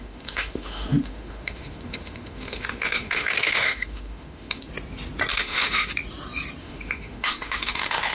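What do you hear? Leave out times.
A kitchen knife blade scraping the water-softened outer layer off a soaked dark block, in repeated short strokes in clusters, with light splashing in a bowl of water.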